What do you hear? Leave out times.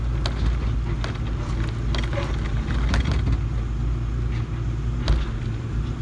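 Excavator's diesel engine running steadily under the cab, with scattered knocks and snaps as the bucket works through brush and soil.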